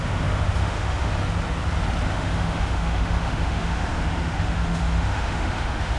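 Steady outdoor background noise: an even rush over a low drone, the drone's upper note dropping out about four and a half seconds in.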